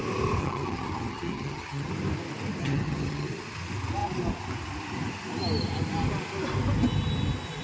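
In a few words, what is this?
street traffic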